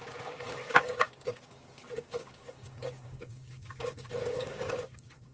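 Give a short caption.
Water running from a kitchen tap into a sink while dishes are rinsed, with clinks and knocks of items against the sink.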